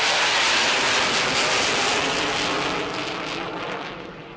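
Jet noise from an Avro Vulcan B.2 bomber's four Rolls-Royce Olympus turbojets as it passes low overhead, loud and steady, then fading over the last second or so as the aircraft moves away.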